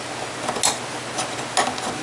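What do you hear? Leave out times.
A handful of light, irregular metallic clicks as a 1/8 inch Allen wrench turns counterclockwise in the set screw of a Delta single-handle faucet's handle to loosen it.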